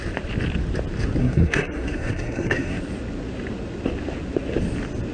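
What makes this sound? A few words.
footsteps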